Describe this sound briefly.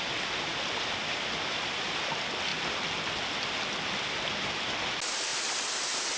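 A waterfall running full, its water pouring and splashing in a steady rush.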